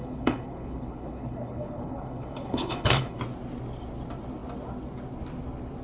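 A few light clicks and knocks of flat bamboo skewers being handled and set down onto an MDF disc and paper: one sharp click about half a second in, then a quick cluster of clicks halfway through, over a low steady hum.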